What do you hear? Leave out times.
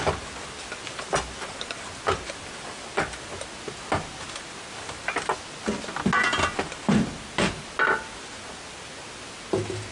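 Hammer driving nails into wooden boards.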